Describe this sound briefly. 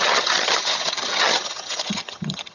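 Plastic bubble-wrap packaging crinkling and rustling as it is handled and pulled off a packaged raincoat.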